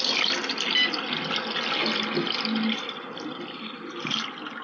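Drinking water poured from a plastic tumbler into a plastic bowl that already holds water, splashing and churning; the pour eases off about three seconds in.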